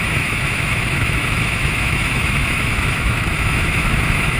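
Steady rush of wind on the microphone of a BMW R1200GS Adventure motorcycle at cruising speed, over the low drone of its boxer-twin engine and road noise.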